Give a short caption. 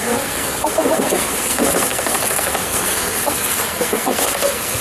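Chickens clucking faintly in short, scattered calls while foraging.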